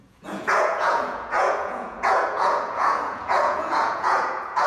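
Rottweiler barking angrily in a run of about nine loud barks, starting about half a second in: aggression over its food.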